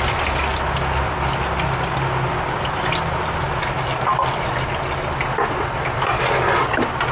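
Steady hiss of water running from a tap, with a few light knocks and clicks in the second half.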